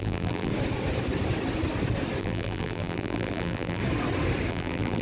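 Low, steady rumble of wind buffeting the microphone of a handheld camera as it is carried along outdoors.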